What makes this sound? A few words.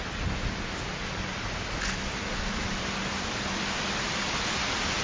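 ambience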